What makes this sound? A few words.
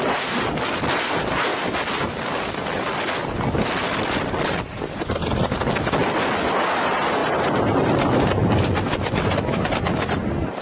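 wind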